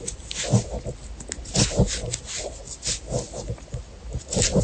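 Large knitting needles clicking and tapping softly at an uneven pace as stitches are knitted.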